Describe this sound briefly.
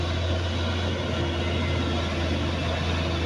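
Heavy trucks' diesel engines running with a steady low drone as a tanker truck approaches and passes.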